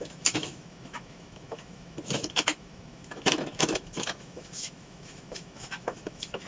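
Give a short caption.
Plates and plastic containers clinking and clattering against a dishwasher's wire racks as they are loaded, a run of irregular light knocks with short pauses between them.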